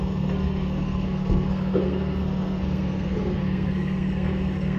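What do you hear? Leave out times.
Large utility truck's engine idling steadily, with a few sharp clicks now and then.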